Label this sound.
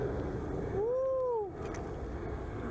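flowing water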